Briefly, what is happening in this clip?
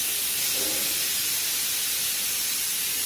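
Stovetop pressure cooker whistling.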